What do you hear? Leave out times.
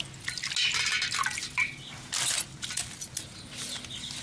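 Scattered clicks and scrapes of a knife working on spiny sea urchin shells.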